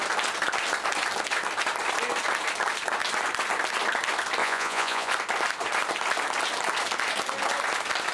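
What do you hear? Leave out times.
Audience applauding: a roomful of people clapping steadily in a standing ovation.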